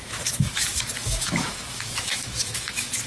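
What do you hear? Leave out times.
Origami paper being folded and creased by hand: faint, irregular crinkling and small crackling snaps of the sheet.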